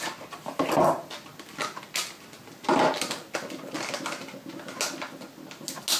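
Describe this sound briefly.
New SanDisk SSD being unpacked from its cardboard box and stiff clear plastic packaging: irregular clicks and crinkling of plastic.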